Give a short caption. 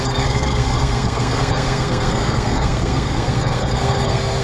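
Syma X8-C quadcopter's four brushed motors and propellers running in flight, heard up close through the onboard camera's microphone. A steady buzzing hum whose pitch shifts a little as the throttle changes.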